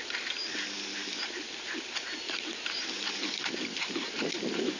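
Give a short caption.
A horse trotting on grass: faint, irregular clicks and patter.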